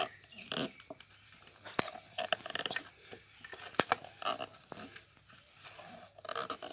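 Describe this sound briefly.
Wooden stirring sticks working thick ragi kali (finger millet dough) in a metal pot: irregular scraping and mashing, with a few sharp knocks of wood against the pot.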